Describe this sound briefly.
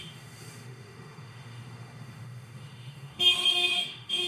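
A horn honking.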